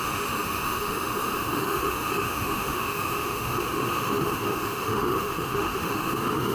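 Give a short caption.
Sparkler burning under water, the water fizzing and bubbling as the gas it gives off rises and ignites at the surface.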